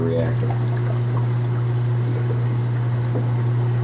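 Water dribbling out of an unscrewed reactor filter canister as its housing is lifted off, over a steady low hum.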